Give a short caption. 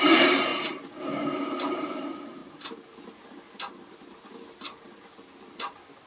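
A watercolour brush dabbing and stroking on paper and palette: bursts of quick light taps.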